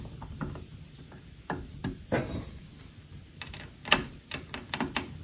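Allen wrench turning small screws into a metal door-mount bracket: faint, irregular metallic clicks and ticks.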